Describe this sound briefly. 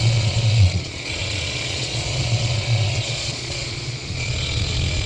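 Go-kart engine heard from on board, its pitch repeatedly falling and rising as the kart slows into and accelerates out of corners. A few sharp knocks come along the way.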